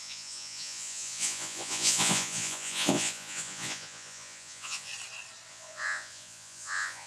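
Crows cawing outdoors, three short harsh caws in the second half. They follow a handful of sharp knocks and clicks in the first half.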